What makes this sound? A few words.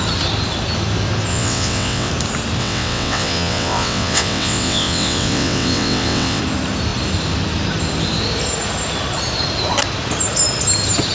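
birds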